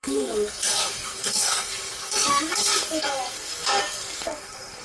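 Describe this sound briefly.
Food sizzling in hot oil in a kadai while it is stirred.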